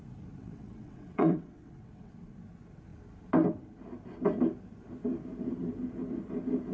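The tail of beer pouring from a bottle into a glass, then two sharp knocks of glass set down on a wooden surface about two seconds apart. These are followed by quicker small knocks and a run of light rattling as things are handled on the surface.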